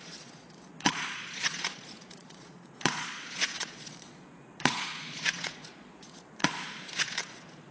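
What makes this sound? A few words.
airsoft pistol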